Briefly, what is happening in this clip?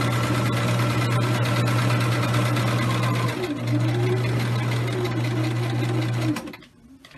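Domestic electric sewing machine stitching a long straight seam through two layers of cotton fabric: two or three short starts.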